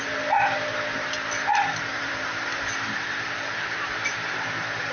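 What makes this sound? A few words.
dog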